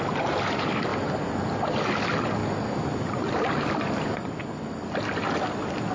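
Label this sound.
water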